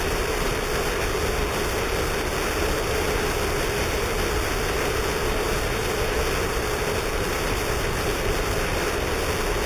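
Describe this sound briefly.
Harsh noise wall from an underground noise cassette: a loud, dense, unchanging mass of static across all pitches, with a steady droning band in the lower middle.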